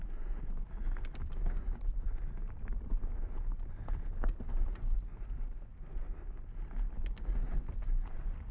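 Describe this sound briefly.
Mountain bike riding fast down a rocky gravel trail: tyres crunching over stones and the bike rattling, with frequent sharp knocks as it hits rocks. A steady deep rumble of wind on the microphone runs underneath.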